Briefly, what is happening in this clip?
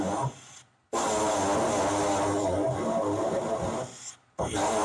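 Pneumatic jigsaw with a small metal-cutting blade sawing through a pickup's sheet-steel bed floor, its air motor running loud with a wavering pitch.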